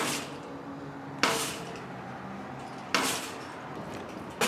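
Four short metallic clanks about a second and a half apart: a wire shopping cart being jolted and rattled.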